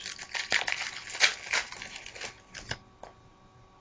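Rapid crinkling and clicking of Topps Chrome trading cards and their pack wrapper being handled close to the microphone, stopping about three seconds in.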